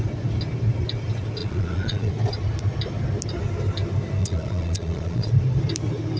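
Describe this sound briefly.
Semi-truck's diesel engine rumbling low in the cab as the truck rolls.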